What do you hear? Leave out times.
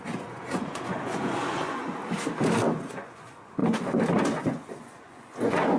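Heavy cast iron bandsaw frame being rocked and slid into place on a steel-topped dolly, metal scraping and grinding against the plate.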